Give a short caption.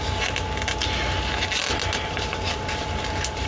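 Vinyl sticker sheet being handled and flexed while a small sticker is peeled off with tweezers.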